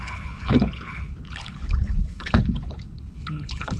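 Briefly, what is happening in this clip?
Water slapping against the hull of a small drifting fishing boat.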